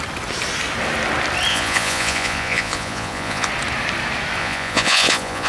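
Cats crunching dry kibble from a plastic tray: scattered small crunchy clicks, with a brief louder scuffle about four and a half seconds in.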